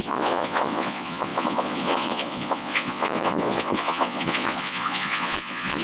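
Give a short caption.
Underwater sound through a snorkeler's waterproof camera: irregular crackling clicks and bubbling.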